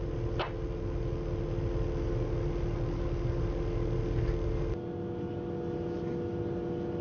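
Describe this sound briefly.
Cab noise of a Eurosprinter class 120 electric locomotive under way.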